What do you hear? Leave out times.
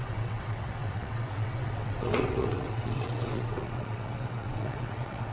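Steady low mechanical hum of the hydraulic power driving a C-47's main landing gear down during a gear swing.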